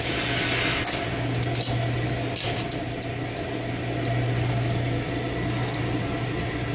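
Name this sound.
model train car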